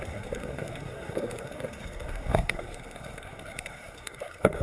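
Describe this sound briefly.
Muffled underwater sound picked up by a snorkeller's camera in its waterproof housing.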